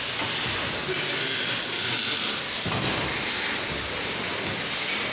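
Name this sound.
steam engine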